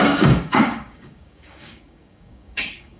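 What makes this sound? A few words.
food processor lid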